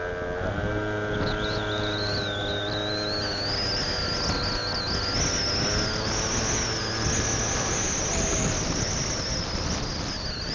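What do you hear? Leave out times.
Moped scooter engine under way, with wind rushing over the microphone.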